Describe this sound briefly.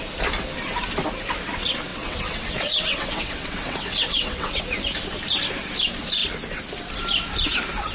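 Small birds chirping: a steady scatter of short, high, downward-sliding chirps, often two or three close together. Faint hens clucking now and then in the background.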